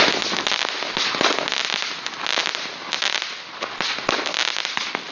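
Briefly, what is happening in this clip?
T-Sky 'U.S. 101 Airborne' 18-shot daytime parachute cake firing.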